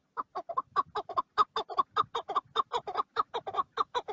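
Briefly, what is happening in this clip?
Alectoris partridge (keklik) calling: long runs of rapid, rhythmic clucking notes.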